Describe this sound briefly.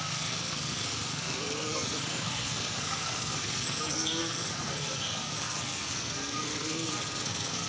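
Steady din of a large street crowd talking, mixed with motorcycle and car engines moving slowly through it, with scattered voices standing out briefly.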